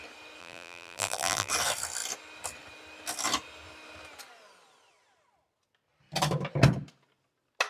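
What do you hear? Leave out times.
Electric hand mixer running, its beaters whipping mashed potatoes and clattering against a stainless steel pot.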